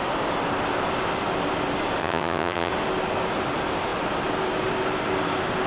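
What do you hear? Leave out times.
Twin-engine Boeing 777 jet engines at taxi power: a steady rush of noise with a faint high whine.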